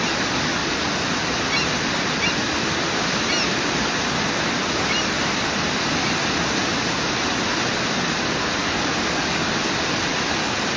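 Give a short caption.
Brooks Falls on the Brooks River rushing steadily, a dense unbroken sound of falling water.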